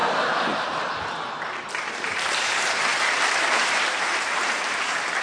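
Theatre audience applauding in response to a joke. The applause starts suddenly and holds steady.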